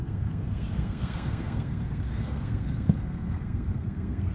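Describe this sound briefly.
Open-water background.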